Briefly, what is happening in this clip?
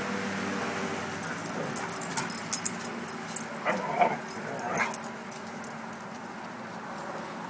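Dogs vocalising as they play together.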